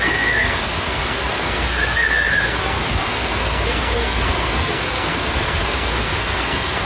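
Steady rushing background noise with two short, high chirps, one about half a second in and one about two seconds in.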